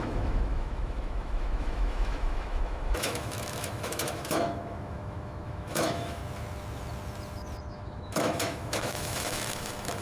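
A low rumble, then several sharp metallic clanks with a ringing tail, spaced one to two seconds apart, with rushing noise between the later hits.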